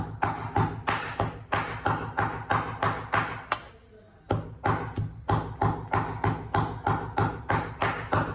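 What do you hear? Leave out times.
Meat cleaver chopping raw pork on a wooden cutting board, mincing it by hand.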